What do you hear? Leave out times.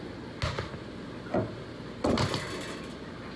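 Four sharp knocks and clatters of kitchenware being handled and set down on a counter.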